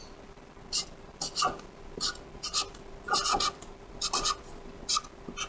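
Black felt-tip marker writing on paper: about ten short, faint strokes at an uneven pace as a word is lettered by hand.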